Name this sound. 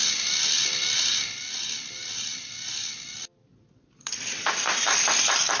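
toy train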